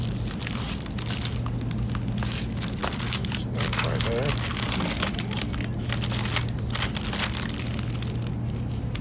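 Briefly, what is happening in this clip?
Clear plastic book-jacket film and its paper liner crinkling and rustling as hands smooth, press and fold them flat on a table, in a run of short crackles.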